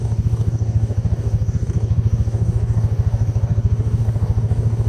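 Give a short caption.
Engine of a small off-road utility vehicle (side-by-side) running steadily and loudly, with a rapid even pulsing and a steady low hum, heard from the driver's seat.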